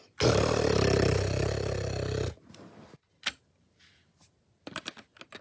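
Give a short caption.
Home-built Lego AK-47 toy gun being fired.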